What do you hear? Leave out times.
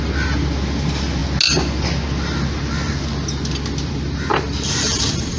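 Irregular sharp metal clinks of a socket wrench and tools against the main bearing cap bolts and cast engine block as the caps are tightened, over a steady workshop hum.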